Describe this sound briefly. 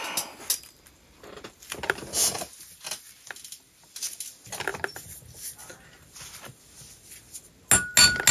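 Metal clinks and knocks from a crankcase splitter being repositioned and its T-handle screw turned on a Husqvarna 395 XP chainsaw crankcase.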